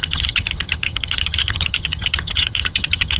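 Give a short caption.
Steady typing on a 7V mechanical keyboard with lubed and filmed Gateron Black Ink linear switches on a polycarbonate plate, capped with GMK keycaps.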